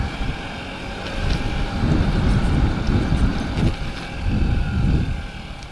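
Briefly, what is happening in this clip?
Honda Ruckus scooter's small engine running while being ridden at low speed, with wind buffeting the microphone.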